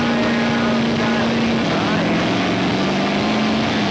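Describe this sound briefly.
Pickup truck engine running under load as it tows a mattress rider through shallow water.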